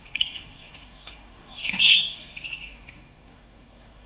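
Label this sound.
bird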